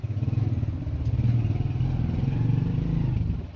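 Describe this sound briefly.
A small motorcycle engine running at low speed.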